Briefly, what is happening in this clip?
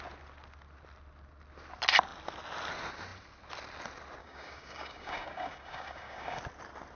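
Rustling and crunching of dry leaves and forest undergrowth as a person moves through it and handles plants.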